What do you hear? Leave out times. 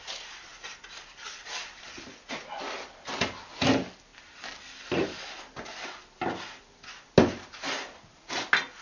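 Steel hand trowel scraping and scooping dry-pack deck mud (sand-cement mortar) across a concrete slab, in irregular short scrapes and knocks.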